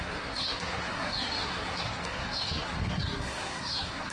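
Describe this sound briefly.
Forest ambience.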